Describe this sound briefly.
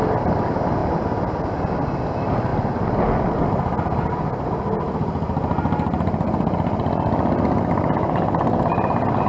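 Royal Enfield single-cylinder motorcycle running at road speed, heard from the rider's mounted camera: a steady engine drone mixed with heavy wind rush on the microphone.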